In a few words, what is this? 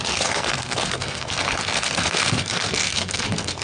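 crinkling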